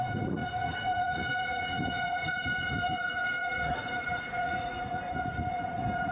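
Outdoor tornado warning siren sounding one steady, unbroken tone, the town's warning that a tornado is near. Irregular low rumbling noise runs beneath it.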